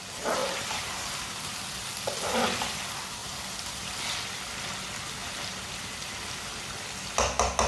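Tinda in masala sizzling in an aluminium karahi over high heat, with a metal spoon scraping through it a few times. Near the end comes a quick, even run of about eight sharp knocks, louder than the frying.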